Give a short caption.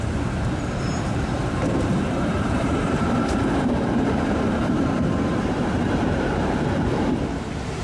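A tram approaching on wet street-running rails over a steady hiss of wet-road traffic noise.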